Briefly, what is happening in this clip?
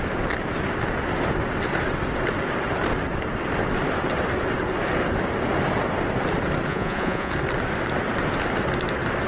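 Steady rushing wind noise on a bicycle-mounted camera's microphone while riding along a paved road.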